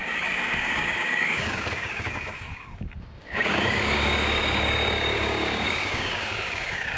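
Ryobi reciprocating saw fitted with a new carbide-tooth blade, run in two bursts against a wooden beam: a steady high motor whine that winds down about one and a half seconds in, a short pause, then a longer run with a heavier low rumble from the blade working in the wood, winding down again near the end.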